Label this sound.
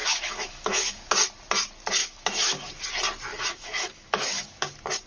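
spoon stirring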